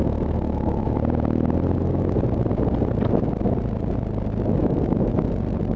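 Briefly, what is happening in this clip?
BMW R1200GS boxer-twin engine running steadily off-road, its note shifting now and then with the throttle, over wind noise and occasional knocks and rattles from the bike.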